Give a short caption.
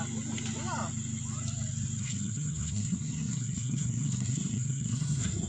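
A vehicle engine running loud and steady during a tow of a loaded lorry stuck in mud.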